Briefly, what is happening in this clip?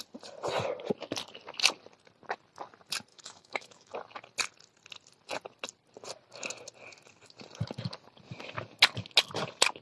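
Close-miked mukbang eating of rice and chicken curry by hand: steady chewing with many sharp, wet mouth clicks and crunchy bites, irregular throughout.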